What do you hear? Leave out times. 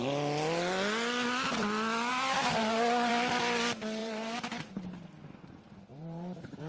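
Rally cars driven flat out on gravel, engines revving hard with repeated quick rises and drops in pitch as they shift gears and brake for corners.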